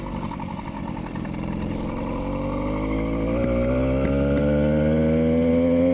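Small two-stroke engine of a motorized bicycle running under way, its revs and pitch climbing steadily from about two or two and a half seconds in and growing louder as the bike speeds up.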